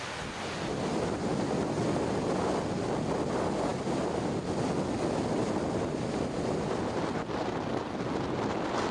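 Strong storm wind buffeting the microphone over choppy open water, with waves washing onto the shore, in the wake of a hurricane.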